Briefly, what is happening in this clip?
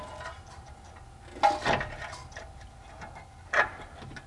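A few sharp metal clinks and knocks as the rusty cast-iron exhaust manifold of a Honda Civic 1.6L SOHC engine is wiggled loose and slid off its studs by hand.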